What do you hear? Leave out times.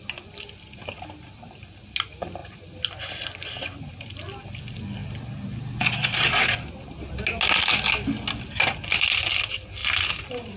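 Fingers mixing rice and curry on a steel plate, with faint scattered clicks and squishes.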